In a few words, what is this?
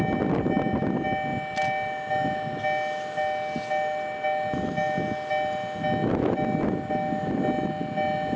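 level-crossing alarm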